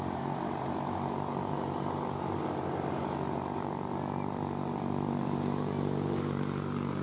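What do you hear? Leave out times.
Loaded Mitsubishi Canter sand dump truck's diesel engine pulling hard up a hill, a steady engine drone that grows louder as the truck approaches.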